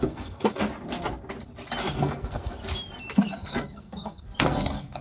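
Dungeness crabs being cleaned by hand: shells cracking, snapping and clattering as the back shells are pulled off, an irregular run of sharp clicks.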